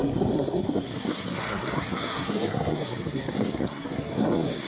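GAUI X7 electric RC helicopter in flight: the whirr of its main rotor with a thin, steady high whine from the drivetrain.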